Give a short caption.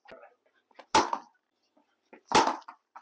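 Wooden cricket bat striking a tennis ball hung on a rope in knocking practice: three loud, sharp cracks.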